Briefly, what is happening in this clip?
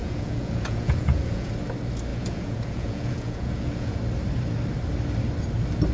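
Floor jack letting the rear axle down under the truck.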